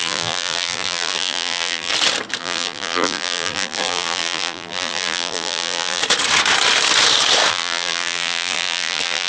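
Product-box packaging being torn open and unwrapped: steady crinkling with many scattered sharp crackles.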